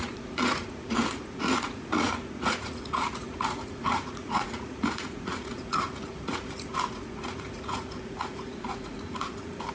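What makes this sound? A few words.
rice cracker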